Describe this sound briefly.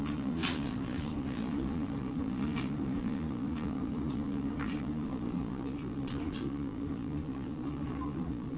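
LG WM3400CW front-load washer spinning its drum fast in an intermittent spin.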